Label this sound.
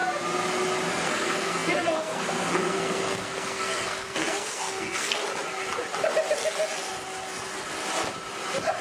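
shop vac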